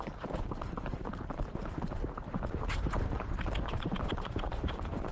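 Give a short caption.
A horse's hooves clip-clopping on asphalt in a quick, even rhythm as it is ridden along a paved road, heard from the saddle.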